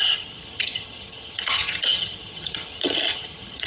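Whipped-cream aerosol can spraying with a steady hiss that cuts off about a third of a second in. A few scattered short clicks and crackles follow.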